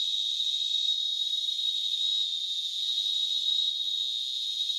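A chorus of cigarrito, a small cicada, singing together: a steady, thin, high-pitched buzz, loud enough that it hurts the ear.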